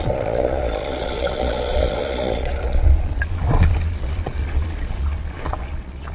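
Water sloshing around the camera at the surface, with a few splashes about three and a half seconds in, over the low steady hum of the dive boat's engine.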